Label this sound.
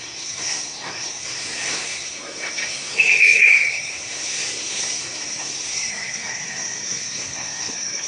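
animal call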